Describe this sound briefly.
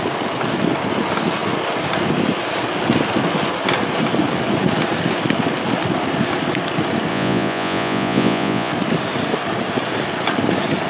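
Steady running noise of a slowly driven vehicle with wind passing the microphone, and a few faint clicks.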